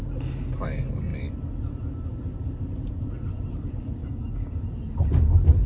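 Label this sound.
car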